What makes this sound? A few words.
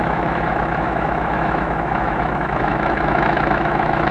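boat engine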